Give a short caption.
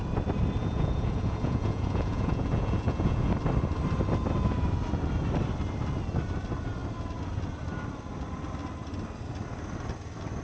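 Suzuki DR650's single-cylinder four-stroke engine running under way.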